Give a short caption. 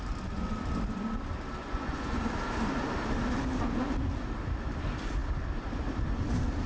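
Electric tram pulling away: the traction motors' whine rises in pitch as it gathers speed, over a steady rumble of wheels on rails.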